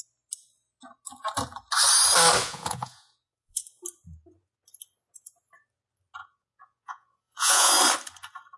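Cordless drill-driver with a 10 mm socket running in two short bursts, about one and a half seconds in and again near the end, driving home the bolts that hold the HEPA filter housing. Each burst begins with a rising motor whine. Light clicks and handling knocks come in between.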